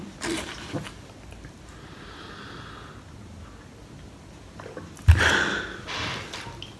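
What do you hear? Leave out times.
A person chewing a soft sandwich roll of bread and peppers, with wet mouth clicks and smacks.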